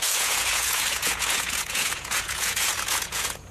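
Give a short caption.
Aluminium foil crinkling and crackling as it is handled and unrolled from the roll.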